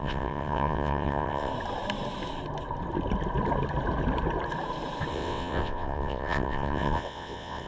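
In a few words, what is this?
scuba regulator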